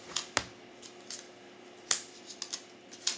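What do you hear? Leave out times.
Neapolitan playing cards being handled and laid on a tabletop: several light snaps and taps at irregular intervals.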